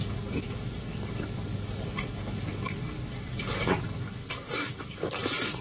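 A man chewing a mouthful of fried food, faint with scattered soft mouth clicks, and two louder mouth noises near the end, a little under a second apart.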